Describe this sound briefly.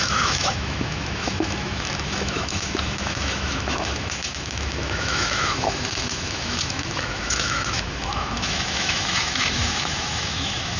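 Pork leg roasting over charcoal embers.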